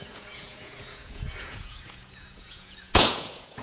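A firework explodes with one sharp, loud bang about three seconds in, blowing apart the honeydew melon it was set in.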